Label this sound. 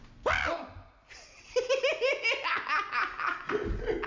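laughter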